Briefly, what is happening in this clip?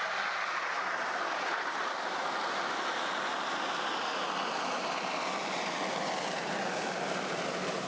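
DR class 44 three-cylinder 2-10-0 steam locomotive approaching and passing close by, working hard.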